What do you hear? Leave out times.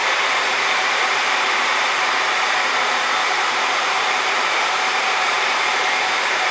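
Loud, steady rushing of air from a blower fan, which the uploader takes for the station's blower and calls quite loud noise.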